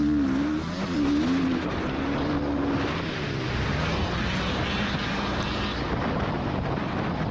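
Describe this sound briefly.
Motocross dirt bike engines revving hard, the pitch rising and falling as the riders accelerate and shift through the turns and straights.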